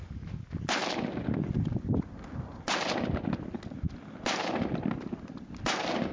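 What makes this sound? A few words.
gunshot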